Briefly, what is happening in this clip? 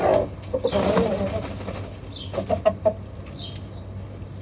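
Chickens clucking in a wire-mesh cage.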